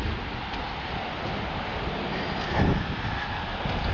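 Wind buffeting the microphone as a steady low rumble, louder for a moment near the end.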